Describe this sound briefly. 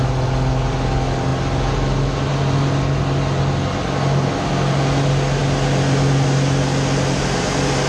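Slick 540 aerobatic plane's six-cylinder Lycoming engine and propeller running steadily, heard from inside the cockpit through the manoeuvres.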